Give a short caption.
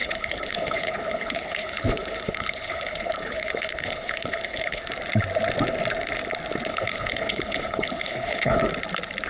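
Underwater sound heard through an action camera's waterproof housing.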